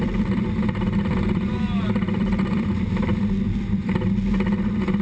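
Pilot boat's engines running steadily under way, a constant deep drone heard from inside the wheelhouse, with the rush of water along the hull.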